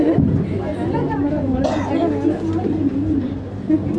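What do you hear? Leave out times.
Indistinct chatter: several people talking at once, with no clear single voice.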